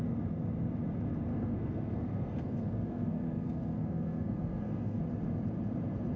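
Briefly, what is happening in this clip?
Airbus A321 cabin noise during the climb after takeoff: the jet engines and rushing air make a loud, steady, low drone, heard from a seat over the wing.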